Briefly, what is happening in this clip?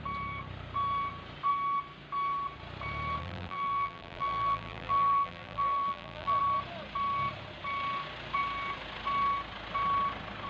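Dump truck's reversing alarm beeping steadily as the sand-laden truck backs up, over its engine running.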